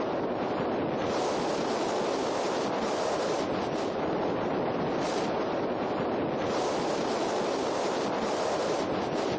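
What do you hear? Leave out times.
Strong wind blowing over the microphone.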